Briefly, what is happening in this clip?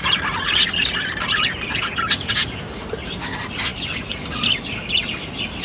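Several caged budgerigars chattering, a rapid, continuous stream of short high chirps.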